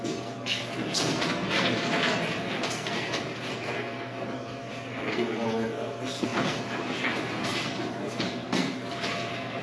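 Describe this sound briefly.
Metal knocks, scrapes and rattles from commercial washers being shifted on a hand pallet jack.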